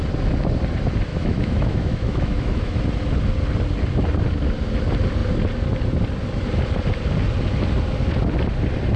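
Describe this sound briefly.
Wind buffeting an action camera's microphone on a moving motorcycle, a steady heavy rumble, with the bike's engine droning faintly underneath.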